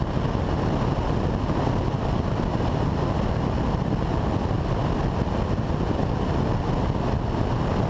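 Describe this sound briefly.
Steady in-flight noise of a Piper Super Cub light aircraft, heard from a camera on its wing: airflow rushing over the microphone with the engine's drone under it, unchanging throughout.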